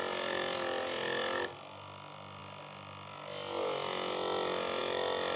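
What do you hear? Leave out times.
A chisel held against a spinning leather honing wheel charged with polishing compound, deburring and polishing the edge.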